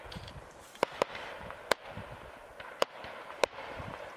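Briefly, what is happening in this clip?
Fireworks display.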